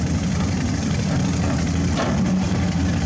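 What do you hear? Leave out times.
Komatsu PC200 hydraulic excavator's diesel engine running steadily as it digs and loads river sand.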